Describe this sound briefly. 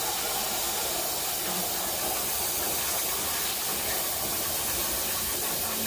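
CNC plasma cutter's torch cutting steel plate: a quieter hiss.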